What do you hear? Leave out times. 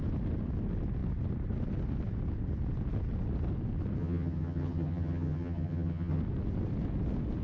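Steady, loud wind rushing over an action camera's microphone on a handbike's fast downhill run, a low rumbling rush with no breaks.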